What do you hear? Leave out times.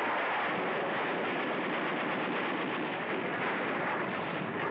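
Sustained battle gunfire.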